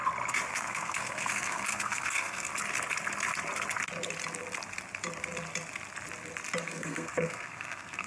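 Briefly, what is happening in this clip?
An egg frying in hot oil in a small nonstick pan: steady sizzling with many sharp crackles and spits, which starts as the egg goes into the pan, while oil is spooned over the egg to crisp it.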